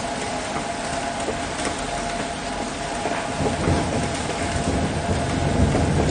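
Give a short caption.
Steady rain.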